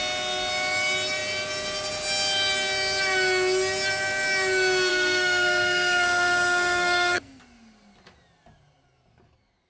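Raitool 800 W trim router with a 45-degree chamfer bit cutting the edge of birch plywood, taking light passes: a steady high whine whose pitch dips slightly and recovers as the bit cuts. The sound stops abruptly about seven seconds in, leaving a faint falling whine.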